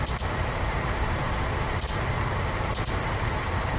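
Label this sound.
computer mouse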